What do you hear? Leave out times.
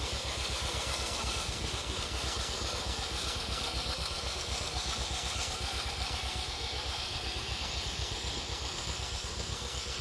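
1940 John Deere Model A tractor's two-cylinder engine running under way as the tractor drives past, with a rapid, even beat of firing strokes.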